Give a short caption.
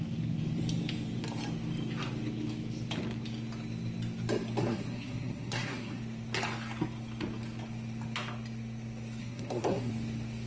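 A metal ladle scraping and knocking against an aluminium caldero as goat stew is scooped out and poured into a pressure cooker.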